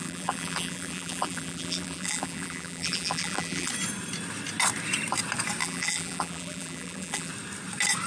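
Perforated steel ladle stirring cut raw mango pieces in a clay pot to mix in chilli powder, with irregular clicks and taps of metal against the earthenware.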